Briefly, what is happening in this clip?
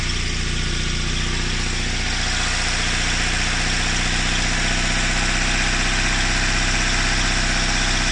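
Invacar Model 70's air-cooled Steyr-Puch flat-twin engine idling steadily while warming up after a cold start, with the choke just turned off.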